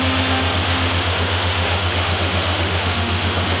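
Steady rushing water, like a waterfall, with a low pulsing hum underneath and a faint held tone in the first second and again near the end.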